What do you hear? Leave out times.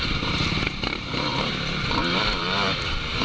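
Dirt bike engines running and revving up and down several times.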